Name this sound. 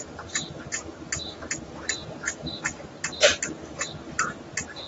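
clock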